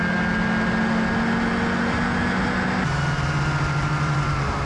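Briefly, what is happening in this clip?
Snowmobile engine running steadily at trail speed, heard from on board the sled, with a constant whine over its hum.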